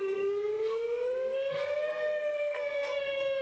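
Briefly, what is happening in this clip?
Outdoor severe weather warning siren sounding during its monthly test.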